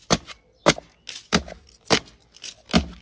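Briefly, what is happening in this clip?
Restored meat cleaver chopping into a wooden plank.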